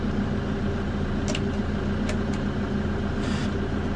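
Hyundai Porter II truck's diesel engine idling steadily, heard from inside the cab, with a few light clicks of the dash radio's preset buttons being pressed.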